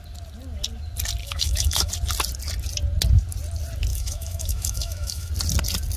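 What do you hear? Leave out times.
Hands pressing and smoothing wet cement, squelching and slapping.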